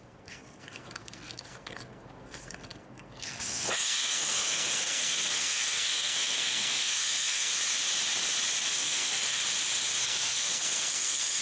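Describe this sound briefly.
Dual-action gravity-feed airbrush spraying paint, a loud, even hiss of air. It comes in three stretches.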